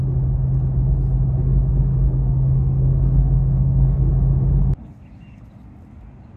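Pickup truck cab road noise at highway speed: a steady engine and tyre rumble with a low hum. About four and a half seconds in it cuts off abruptly to a much quieter open-air background.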